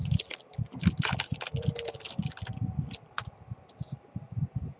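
Foil trading-card pack wrapper being torn open and crinkled by hand, a quick run of crackles that thins out after about three seconds.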